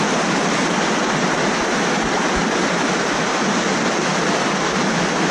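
Steady rush of a shallow trout stream's flowing water, even and unbroken.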